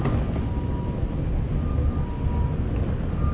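Steady outdoor rail-yard ambience: a continuous low rumble with wind on the microphone, a few faint brief tones and light clicks.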